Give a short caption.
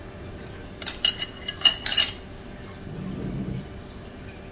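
A metal spoon clinking and scraping against ceramic bowls and plates: scattered short clinks, some in quick clusters.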